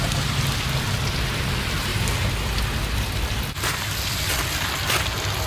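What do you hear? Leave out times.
A steady outdoor hiss with scattered clicks and a low hum underneath.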